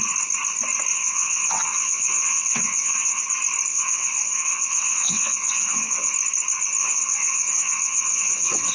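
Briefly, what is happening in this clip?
Steady chorus of night insects, a fast pulsing high trill, with a few scattered knocks and bumps.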